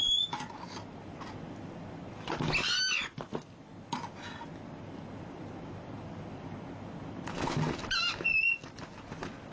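Parrot squawking in three short bursts of quick up-and-down calls, at the start, about three seconds in and about eight seconds in.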